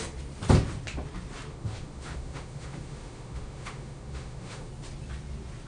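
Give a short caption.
Scattered light knocks and clicks.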